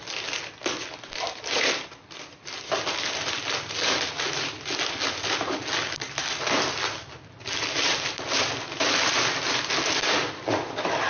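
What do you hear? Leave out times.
Plastic courier mailer bag crinkling and rustling as it is cut open with scissors and handled. There are four sharp clicks along the way.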